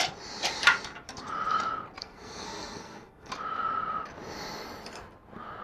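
A person breathing hard through the nose, about one breath every two seconds, one half of each breath carrying a faint whistle and the other a soft hiss. A couple of light clicks come about half a second in.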